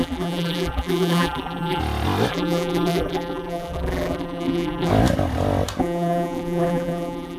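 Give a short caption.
Enduro motorcycle engines revving hard in repeated bursts, the pitch rising and falling as the bikes labour up steep, rocky climbs.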